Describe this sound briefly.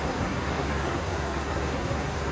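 Kubota ER470 combine harvester running steadily while cutting rice: a continuous low diesel engine drone mixed with the clatter of its cutting and threshing machinery.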